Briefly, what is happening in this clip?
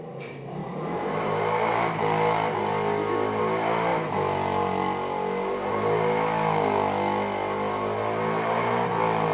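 Small 50cc Redcat quad's engine revving as it is ridden, its note rising and falling with the throttle.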